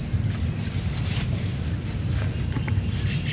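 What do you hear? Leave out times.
Steady, high-pitched chorus of crickets and other insects trilling continuously, with a low rumble underneath.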